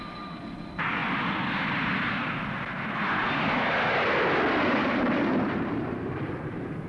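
Harrier jump jet's Rolls-Royce Pegasus vectored-thrust turbofan. A steady whine runs for about a second, then a loud jet roar comes in suddenly as the Harrier lifts off. The roar swells, sweeps down in pitch and fades toward the end.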